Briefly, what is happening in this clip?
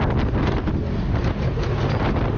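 Polaris RZR side-by-side's engine running hard under load, its pitch rising and falling again and again as the throttle is worked, over a steady heavy rumble.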